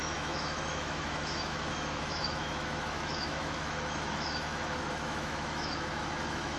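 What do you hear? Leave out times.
Steady low drone of running harbour machinery: a constant hum with several pitched tones that holds at an even level throughout.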